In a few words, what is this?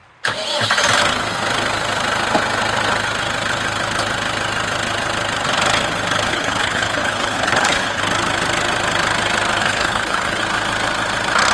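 tractor engine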